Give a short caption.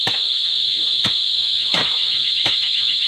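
Steady, high-pitched insect chorus.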